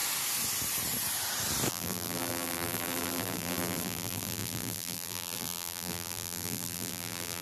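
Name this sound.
steam locomotive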